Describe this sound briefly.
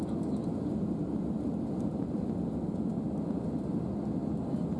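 Steady cabin roar of an Airbus A320-200's jet engines and rushing airflow as the airliner climbs after takeoff, heard from inside the cabin.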